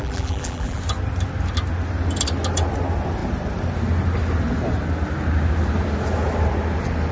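A few light metal clicks as brake pad clips and shims are fitted into a car's front brake caliper bracket, some about a second in and a quick cluster about two and a half seconds in, over a steady low rumble.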